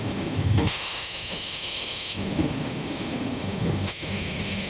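Automatic shrink wrapping (web sealer) machine running with a steady hiss over a low hum. A brighter, higher hiss comes in about half a second in, stops about halfway through, and starts again with a sharp click a little after three and a half seconds in.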